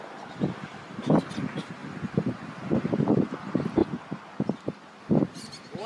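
Outdoor football-match ambience: scattered distant shouts from the players and short knocks, over a light steady hiss.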